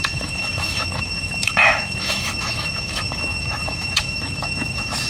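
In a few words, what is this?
ambience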